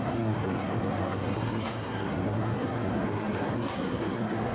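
Steady industrial machinery noise in a factory hall: a constant low hum under an even wash of noise, with a short sharp tick about every two seconds.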